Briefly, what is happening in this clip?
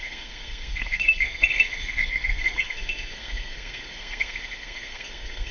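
A chorus of high, rapidly pulsed trilling calls from small streamside creatures, swelling and fading in waves, over the steady low rush of a mountain stream. A few light clicks come and go.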